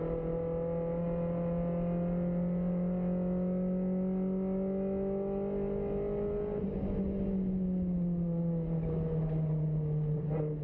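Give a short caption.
MG Metro race car's engine at high revs, heard from inside the stripped cabin.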